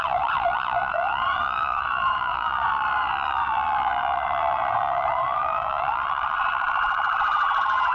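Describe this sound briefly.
Police car sirens.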